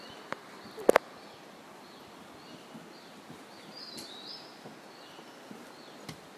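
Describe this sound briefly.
Rainforest canopy ambience.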